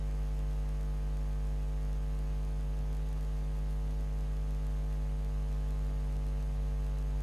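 Steady electrical mains hum: an unchanging low drone with a stack of fainter steady tones above it, over a light hiss.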